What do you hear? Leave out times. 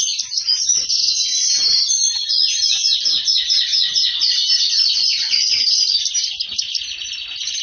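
Small caged finches singing.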